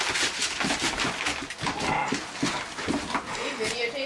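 Great Dane puppies romping and scuffling, with a busy run of irregular scratches and rustles as they move over newspaper on the floor, and a short whine about halfway through.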